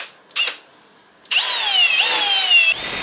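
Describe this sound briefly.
Cordless drill spinning a carbide burr, grinding a notch into the edge of a sheet-metal foot plate.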